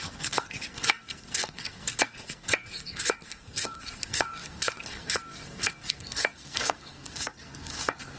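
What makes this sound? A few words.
cleaver chopping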